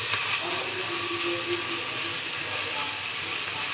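Onions, spice pastes, turmeric and bay leaves sizzling steadily in hot oil in an aluminium pan while a silicone spatula stirs them.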